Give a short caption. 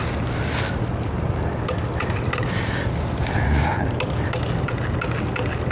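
A wood chisel cutting strips of sapwood out of a debarked patch on an oak trunk.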